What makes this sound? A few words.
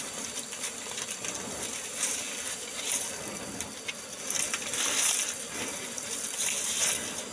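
leaf rustling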